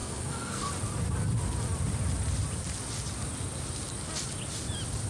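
Outdoor natural ambience: a steady high-pitched insect buzz with a few faint, short bird chirps over a low rumble.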